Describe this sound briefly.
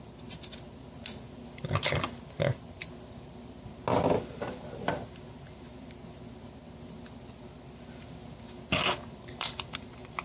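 Small metal parts of an RG14 .22 revolver being handled and fitted back together: scattered clicks and clinks.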